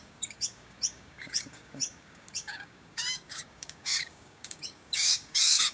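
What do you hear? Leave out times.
Noisy miners and rainbow lorikeets calling: a string of short, sharp, high calls.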